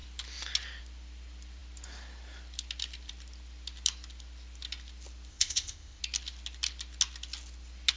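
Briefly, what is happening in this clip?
Typing on a computer keyboard: irregular runs of key clicks with short pauses, over a steady low hum.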